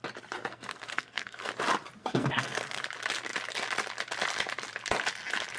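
A blue blind-bag wrapper crinkling and crackling as hands work it open to get at the toy figure inside.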